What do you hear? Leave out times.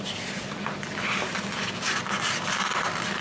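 Sticker paper being handled and pressed onto a planner page: a few light taps and clicks.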